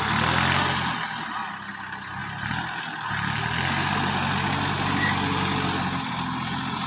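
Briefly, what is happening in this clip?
Sonalika GardenTrac DI-20 mini tractor's three-cylinder diesel engine working under load as the tractor pushes through wet mud, its engine speed dipping and rising several times.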